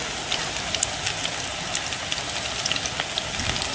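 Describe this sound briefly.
Spinach pakoras deep-frying in hot oil: a steady sizzle full of small crackles.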